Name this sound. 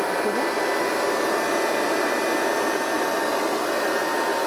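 stand mixer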